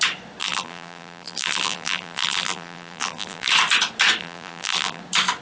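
Computer keyboard typing: keystrokes come singly and in quick irregular runs, with the densest runs about one and a half and three and a half seconds in.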